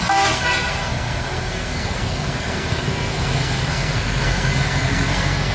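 A motor vehicle's engine runs steadily with a low hum that strengthens toward the end, and a horn gives one short toot about half a second in.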